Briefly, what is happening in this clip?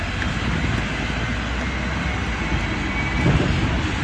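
Hong Kong double-decker electric tram running over street track, heard on board: a steady low rumble of wheels and motor, with sharp clicks as the wheels cross rail joints and points, and a thin high wheel squeal now and then as it rounds the curves into the terminus loop.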